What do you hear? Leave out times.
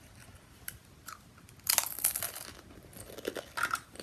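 Doritos tortilla chips being bitten and chewed, with crisp crunches now and then.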